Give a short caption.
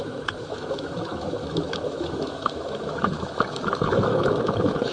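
Scuba diver breathing through a regulator, heard underwater.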